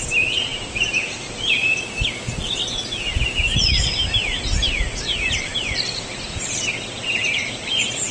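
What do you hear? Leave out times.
Dawn chorus: many birds singing at once before sunrise, a dense, continuous run of quick, high, downward-sweeping chirps and trills.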